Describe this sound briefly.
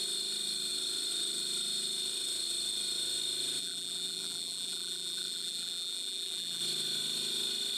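CNC mill's spindle spinning a Stone Hopea burl wood ring blank while a boring bar cuts its bore: a loud, steady whining cutting noise with high tones.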